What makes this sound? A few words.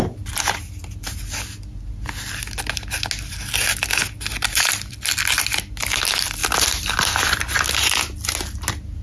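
soap wrapper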